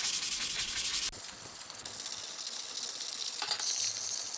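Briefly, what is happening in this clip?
Fine P600 sandpaper rubbed by hand over the pressed-steel cab of a Buddy L toy truck.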